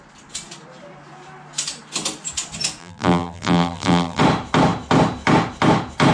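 Ratchet strap being cranked tight across a UTV chassis. A few scattered clicks come first, then from about halfway a steady run of loud ratchet clicks, about three a second, as the handle is worked back and forth.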